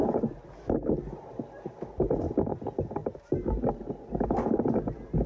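Danza drummers beating large bass drums in a rhythmic pattern, with dense flurries of rapid strokes about every two seconds between sparser single hits.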